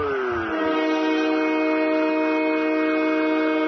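Arena goal horn blowing a long, steady multi-note chord after a home-team goal. It settles in about half a second in as a falling tone fades out.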